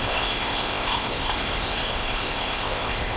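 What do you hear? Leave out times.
A small rocky stream running steadily.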